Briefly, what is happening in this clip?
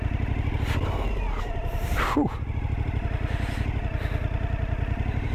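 Suzuki motorcycle engine running at low, steady revs.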